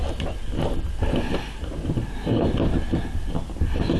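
Glass bottle of Tamiya plastic cement being handled on a desk and its screw cap twisted off: a series of small clicks and knocks.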